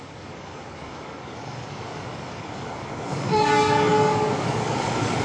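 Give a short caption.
A train approaching.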